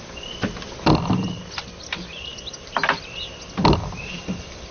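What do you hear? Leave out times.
A freshly landed grouper, hanging on the line, knocks against a wooden boat deck.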